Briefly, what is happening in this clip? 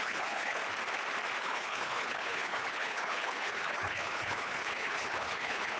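A large audience applauding steadily and at length.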